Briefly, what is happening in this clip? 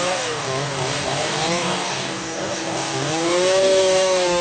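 Gas chainsaw with a narrow carving bar cutting into a wooden carving, its engine pitch dropping and climbing back again several times as the throttle is eased and opened.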